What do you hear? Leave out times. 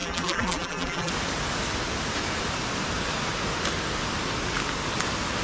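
Steady rushing of a waterfall, with a few faint crackles of footsteps on the leaf-strewn trail.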